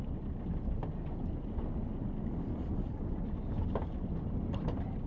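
Steady low rumbling noise of wind on the microphone and the small boat underway on the water, with a few brief sharp sounds.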